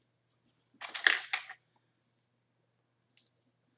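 A hot roller being pinned into rolled hair: a short burst of clicking and rustling about a second in, lasting under a second.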